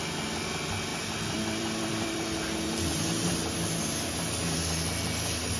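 Belt grinder running steadily, its abrasive belt spinning over the contact wheel; from about one and a half seconds in, the steel blade of a knife forged from leaf spring is held against the belt, adding a louder grinding hiss.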